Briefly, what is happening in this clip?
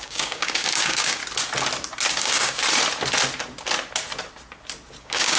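Antistatic plastic bag crinkling and rustling in irregular bursts as it is handled and opened.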